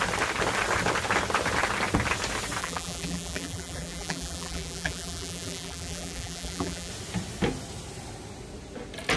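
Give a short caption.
Onion, ginger and garlic sizzling in hot oil in a wok, stirred with a wooden spatula that ticks and scrapes against the pan now and then.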